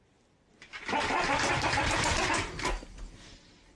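A duck-shaped toy's small motor whirring with a rapid rattle, starting about a second in and running for about two and a half seconds before stopping.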